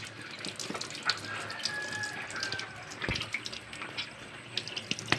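Kitchen faucet running, water splashing over a fish held under the stream and into a stainless steel sink. Two sharp knocks, one a little past halfway and one near the end.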